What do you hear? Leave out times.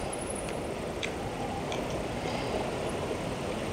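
A few faint clicks of a camera's control dial being turned to set the exposure time.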